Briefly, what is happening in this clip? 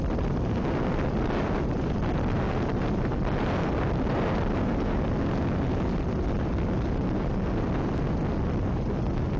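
Heavy wind buffeting on the microphone over a vehicle's running engine, filmed while riding along a road.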